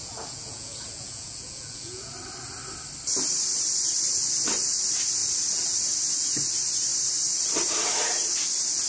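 A steady high chorus of chirring insects, much louder from about three seconds in. A few short knife strokes knock on a wooden cutting board as raw lamb tripe is cut.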